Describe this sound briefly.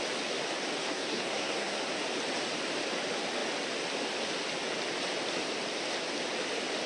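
Whitewater of a standing river wave rushing steadily and loudly, the river running high on a dam release.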